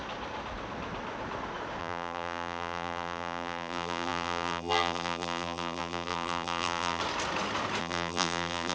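A walking tractor's single-cylinder diesel engine chugging as it approaches, getting louder from about halfway through. A short horn toot sounds about four and a half seconds in, and a single sharp click near the end.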